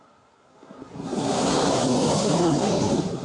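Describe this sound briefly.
Sea surf washing onto a pebble beach.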